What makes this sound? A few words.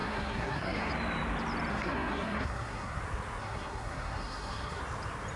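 birds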